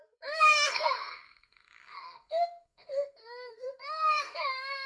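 Young child crying: a loud wail about half a second in, a few short sobbing cries, then a long held wail near the end, with brief silent gaps between them.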